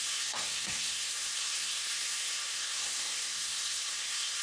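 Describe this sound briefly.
Marinated ribeye steaks sizzling as they sear on a hot Camp Chef flat-top griddle.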